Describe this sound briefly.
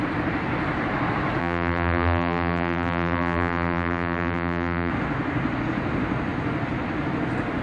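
Outdoor city street ambience with road traffic running.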